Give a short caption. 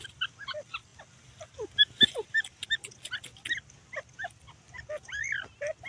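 Birds calling: many short chirps at varied pitch, scattered throughout.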